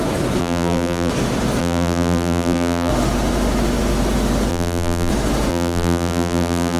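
Steady low drone of a running motor, holding an even pitch and level throughout.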